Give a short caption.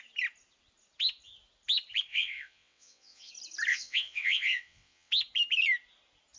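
Red-whiskered bulbul singing.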